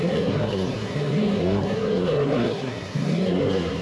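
Side-by-side UTV engine revved up and down about once a second, four times over, while the machine sits in place: the driver is working the throttle to spin the tyres and rock free of sticky mud.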